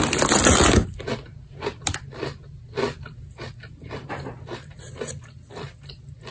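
Foil snack bag rustling loudly for about a second as a hand reaches into it, then a person chewing crunchy Koikeya Karamucho spicy curry chip sticks with soft crunches a few times a second.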